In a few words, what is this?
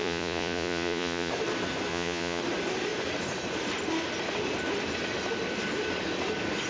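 freight train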